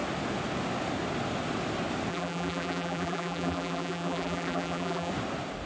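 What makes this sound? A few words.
waterfall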